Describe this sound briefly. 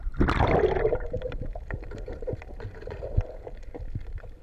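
Seawater sloshing and gurgling, with irregular splashes and surges over a steady low rumble.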